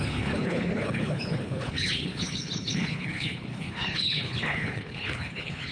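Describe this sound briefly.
Small birds chirping in short, quick runs of high notes, repeated several times, with a few sharp clicks.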